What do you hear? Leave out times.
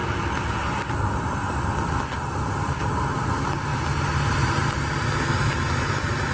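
Boeing 737-700's CFM56-7B turbofan engines running at low taxi power: a steady jet whine over a low rumble.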